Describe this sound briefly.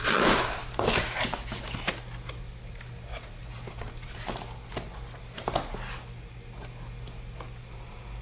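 Cardboard box of coin rolls being torn open by hand.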